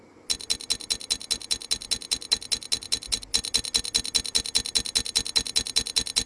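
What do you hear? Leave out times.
Glass lid rattling on a steel saucepan at a rolling boil.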